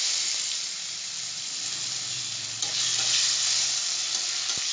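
Chopped tomatoes sizzling in hot oil in a kadai, a loud steady sizzle that eases slightly after about a second. A few light taps and scrapes of a spatula come through as they are stirred.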